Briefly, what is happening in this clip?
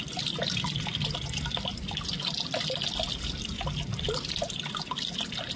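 Steady trickling of running water, with a low steady hum underneath.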